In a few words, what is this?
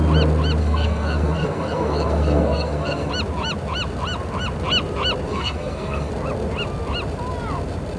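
bird flock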